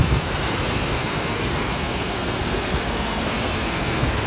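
Mountain torrent rushing down a rocky gorge: a steady roar of white water.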